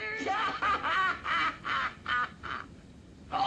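A woman's shrill, cackling laughter in quick short bursts, dying away about two and a half seconds in.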